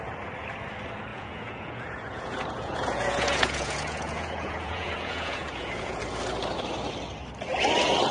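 Traxxas Slash 4x4 radio-controlled truck driving on loose gravel, its tyres spraying stones. About seven and a half seconds in it gets louder as it comes close, its electric motor whining up and down in pitch with the throttle.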